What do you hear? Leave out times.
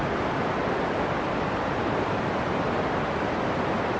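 Fumarole steam and gas venting from the vent: a steady, even rushing hiss.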